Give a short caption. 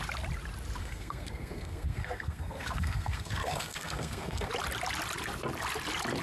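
Shallow lake water sloshing and splashing around a man's legs as he wades and hauls in a gill net, with water trickling off the net.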